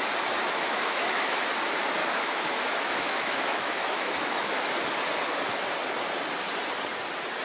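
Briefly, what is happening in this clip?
Little Qualicum River rushing below a railway bridge.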